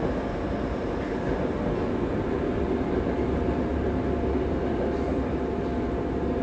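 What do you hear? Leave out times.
Yokohama Blue Line 3000A subway train running at steady speed: a steady tone from the Mitsubishi GTO-VVVF traction equipment over the rumble of wheels on rail, with a few clacks from the track.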